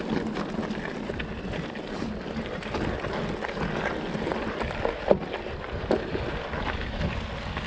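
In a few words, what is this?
wind noise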